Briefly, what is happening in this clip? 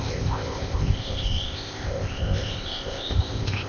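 Birds chirping and calling over a low rumble.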